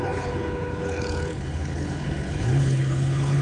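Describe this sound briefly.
Road and engine noise heard from inside a moving car in slow city traffic.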